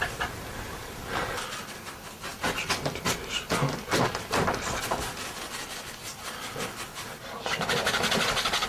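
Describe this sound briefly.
Scattered knocks, clicks and handling noises.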